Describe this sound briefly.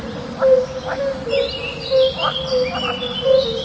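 Natural outdoor ambience of birds chirping and calling in short repeated notes.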